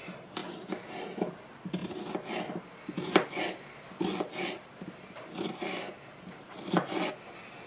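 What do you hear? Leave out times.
Folding pocket knife slicing cucumbers into rounds on a thin plastic cutting board.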